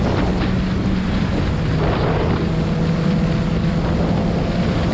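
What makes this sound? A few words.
motorcycle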